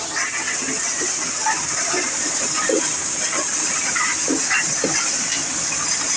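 Maize thresher running while a basin of cobs is fed into it: a steady high hiss from the machine with irregular knocks and rattles as the cobs are threshed.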